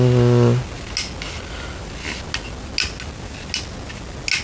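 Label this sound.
shotgun safety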